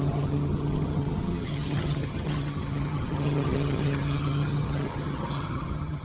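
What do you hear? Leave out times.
Suzuki Every kei van's small three-cylinder engine and road noise, heard from inside the cabin while driving.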